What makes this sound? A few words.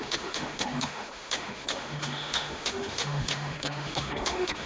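mouse click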